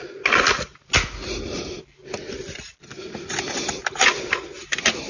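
Clicks and rattles of a Gilboa Snake double-barrel AR-15 being handled as its twin magazine is pushed into the magazine well, with the sharpest click about a second in. A few more clicks follow a few seconds later.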